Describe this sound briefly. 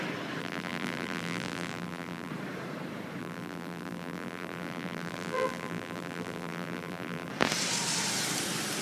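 Steady outdoor background noise, an even hiss and hum.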